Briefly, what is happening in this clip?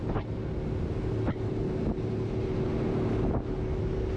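Boat motor running at a steady pitch while the boat moves, with wind on the microphone.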